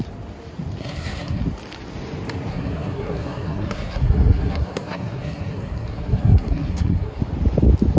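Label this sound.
wind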